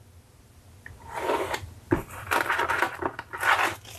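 A small cardboard box being opened and handled: after a quiet second, rustling and scraping of cardboard and plastic wrapping, with a single knock about two seconds in.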